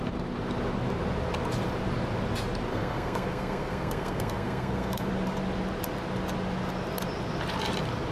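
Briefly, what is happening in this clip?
Steady background rumble of passing motor traffic.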